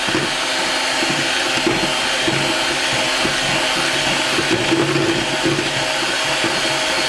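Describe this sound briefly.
A 220-watt electric hand mixer runs steadily at speed, its beaters whipping egg whites and sugar in a bowl. The whites are being beaten toward stiff, meringue-like peaks.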